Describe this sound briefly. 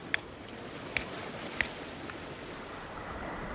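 Sea water washing.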